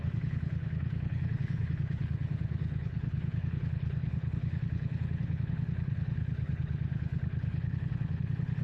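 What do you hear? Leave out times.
Motorcycle engine running steadily while riding, a low, rapidly pulsing exhaust note with no change in speed.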